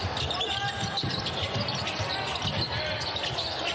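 A basketball being dribbled on a hardwood court, bouncing repeatedly, with sneakers squeaking and players' voices in the arena.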